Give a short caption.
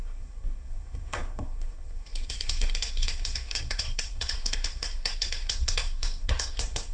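A metal doorknob and its latch rattling and clicking in irregular spells of rapid small clicks, over a low steady hum.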